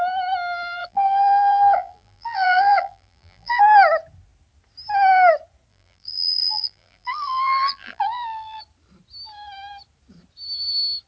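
A dog giving a series of high-pitched yelping whines, about one a second, each short call mostly holding its pitch, with a couple sliding downward in the middle.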